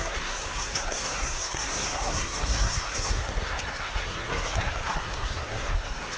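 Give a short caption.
Shallow river water running over gravel, with wind rumbling on the microphone.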